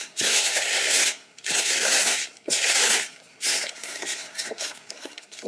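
Tissue paper crinkling and rustling as it is pulled back in a shoe box to unwrap an ankle boot, in four bursts, the last one longer and quieter.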